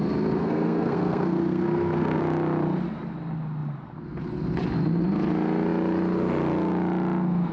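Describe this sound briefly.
1965 Ford Mustang fastback restomod's engine accelerating hard.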